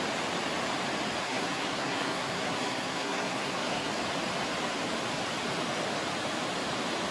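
The Radovna river rushing steadily through the gorge, an even, unbroken sound of fast-flowing water.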